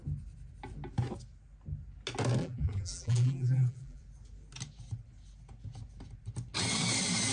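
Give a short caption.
A coloured pencil scratching softly on paper.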